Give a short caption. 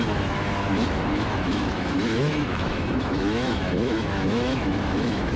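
Yamaha YZ250 two-stroke dirt bike engine riding a rutted trail under the rider, revving up and down constantly as the throttle is worked.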